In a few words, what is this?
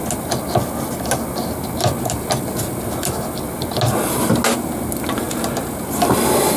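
kit parts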